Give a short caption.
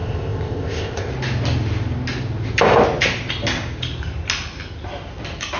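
A metal spoon clinks and scrapes in a porcelain bowl as soup is eaten.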